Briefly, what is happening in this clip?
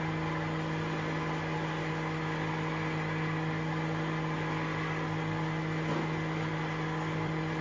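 Electric motor of a homemade horizontal boring machine running with a steady hum while its drill bit bores into a linden-wood board, with an occasional faint click.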